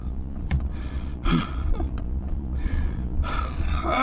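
Heavy, gasping breaths from a distressed person over a steady low rumble, then near the end a wailing cry that rises and falls in pitch.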